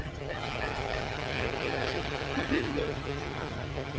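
Low steady hum of a train standing still, with people talking over it and a short knock right at the start.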